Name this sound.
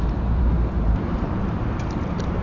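wind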